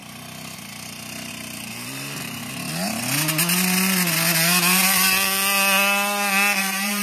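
Suzuki dirt bike's engine revving: faint at first, it wavers in pitch about two seconds in, then climbs and is held at high, steady revs as the rear wheel spins in deep sand.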